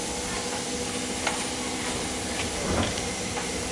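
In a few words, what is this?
steam locomotive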